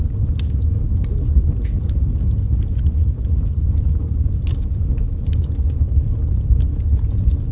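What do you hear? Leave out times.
Wood logs burning in a fireplace: a steady low rumble of the flames with irregular sharp crackles and pops.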